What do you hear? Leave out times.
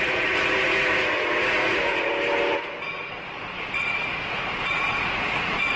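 Reading & Northern No. 425, a Baldwin 4-6-2 steam locomotive, running past with a steady rhythmic beat.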